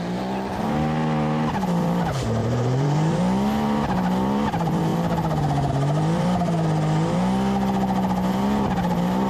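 Turbocharged Can-Am Maverick X3 engine revving up and down again and again as the side-by-side spins donuts, its tires spinning and skidding on dirt. The engine is running well.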